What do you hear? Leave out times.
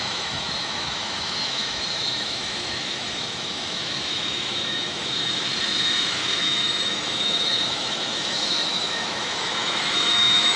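Boeing 757-300 airliner's jet engines running at taxi power.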